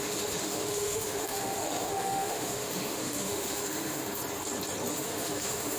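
Chopped onion and cashews frying in hot oil in a kadai, just added to the pan: a steady sizzle with scattered small crackles.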